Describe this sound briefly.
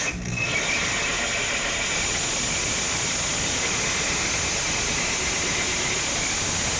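Corded drill spinning a diamond hole saw as it grinds into porcelain tile with a loud, high-pitched grinding.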